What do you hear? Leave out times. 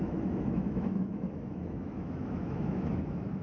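Tram running along street track, its wheels rumbling and clattering on the rails.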